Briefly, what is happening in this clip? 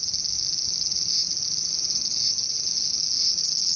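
Large brown cicada (aburazemi, Graptopsaltria nigrofuscata) singing.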